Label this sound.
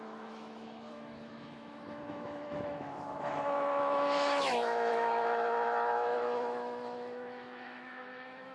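vehicle engine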